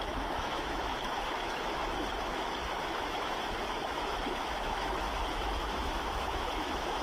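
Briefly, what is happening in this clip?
River water running steadily over rocks through a small rapid.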